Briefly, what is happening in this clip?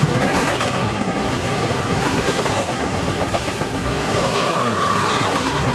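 Loaded double-stack well cars of a long intermodal freight train passing at speed, a steady rumble with the clickety-clack of wheels over the rail joints.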